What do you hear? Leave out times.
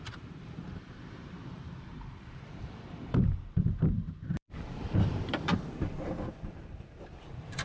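Hand-work noises from fitting an engine onto its mounting bolts in a small boat.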